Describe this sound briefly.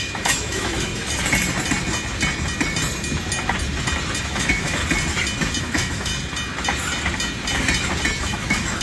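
Freight train of tank cars rolling past, its wheels rumbling steadily on the rails as the cars go by.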